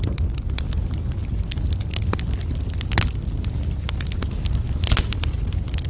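Burning wood crackling: a steady scatter of small snaps over a low rumble, with two louder pops, one about two and a half seconds in and one about four and a half seconds in.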